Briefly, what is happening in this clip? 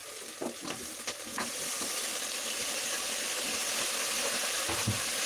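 Chopped onions, tomatoes and chillies sizzling in hot oil in an open aluminium pressure cooker, stirred with a steel ladle.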